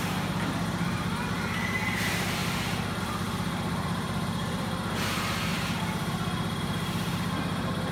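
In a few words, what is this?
amusement ride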